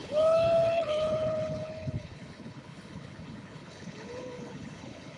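A person's long high shout, held for about two seconds with a small drop in pitch partway, then a shorter, fainter call near the end. Under it is a steady rush of heavy surf and wind.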